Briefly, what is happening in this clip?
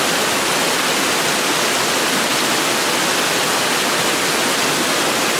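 Shallow river rushing steadily over rocks and small falls, an even, unbroken sound of running water.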